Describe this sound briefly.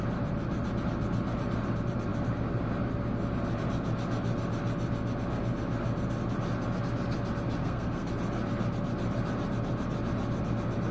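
Colouring on paper: a steady, scratchy rubbing of the colouring tool across the page, over a steady hum.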